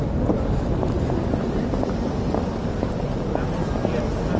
nám. Svobody, Brno-střed, Česko - Freedom Square (Náměstí Svobody)
Recorded on Zoom H4n + Rode NTG 1, 26.10.
26 October, 10:00